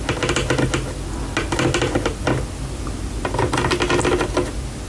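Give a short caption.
Soldering iron tip and tweezers tapping and scraping against a surface-mount chip's pins and the circuit board while the solder is heated to desolder a failed chip: light, irregular clicks in small clusters.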